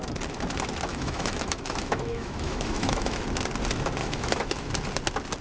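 Heavy rain hitting a car's windshield and roof, heard inside the cabin: a dense, steady patter of many separate drop hits.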